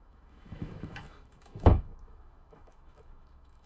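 Engine-room deck hatch on a motor yacht being lowered and shut, landing with one loud thump about two seconds in. A lighter knock follows near the end.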